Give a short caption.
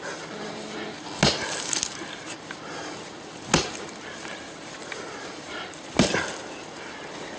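An axe chopping down into a root buried in a dirt track.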